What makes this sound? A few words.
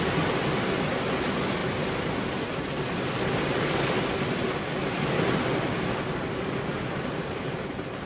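rain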